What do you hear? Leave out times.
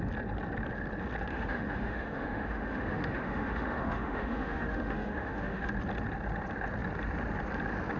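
Steady wind buffeting and rolling rumble picked up by a bare action camera's microphone mounted on a bicycle's handlebar while riding over paving.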